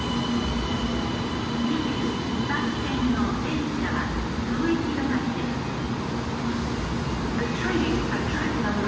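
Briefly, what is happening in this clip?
A 700 series Rail Star Shinkansen pulling into the platform and slowing.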